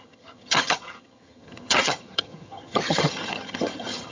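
Manual staple gun firing twice, about a second apart, each shot a sharp double snap, driving staples through the vinyl cover into the motorcycle seat's plastic base. After about three seconds, rustling and handling noise follows as the seat is moved.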